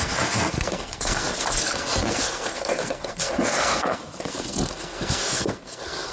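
Cardboard box and styrofoam packing being handled and cleared away: rustling and scraping with many short knocks.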